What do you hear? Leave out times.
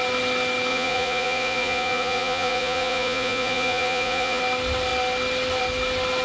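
DIY CNC milling machine's spindle running up to 15,000 rpm.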